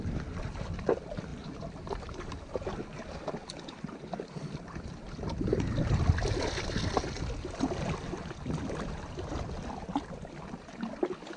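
Small waves lapping and splashing against a rocky reservoir shore, a steady wash of water full of small splashes, swelling louder for a couple of seconds about halfway through.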